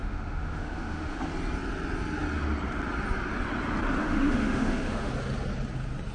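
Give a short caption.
A car passing by.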